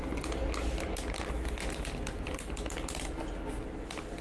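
Plastic packaging pouch crinkling as it is handled, with many short, irregular crackles.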